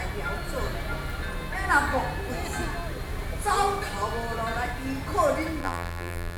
Sec., Guiyang St., Wanhua Dist., Taipei City - Traditional theatrical performances